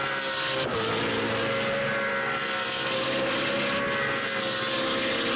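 BMW Z4 GT3 race car's V8 engine at full throttle, accelerating away, with a quick upshift about half a second in and another near the end, the note dropping at each shift and then climbing again.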